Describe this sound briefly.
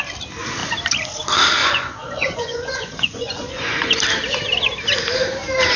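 A small flock of growing Light Brahma and Wyandotte chicks calling softly while they feed, many short high peeps and clucks overlapping throughout.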